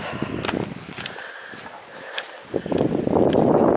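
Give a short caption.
Footsteps walking through grass with rustling and a few light clicks.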